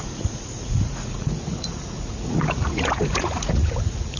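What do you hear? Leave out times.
Kayak on the water.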